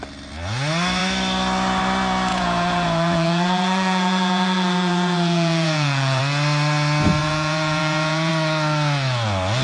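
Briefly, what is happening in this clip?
Chainsaw running at high revs cutting into a dead beech log, its pitch dipping again and again as the chain bogs down in the wood.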